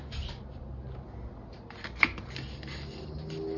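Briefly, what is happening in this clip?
Paper plate being handled and folded: stiff paper rustling and rubbing as it is pressed and slid.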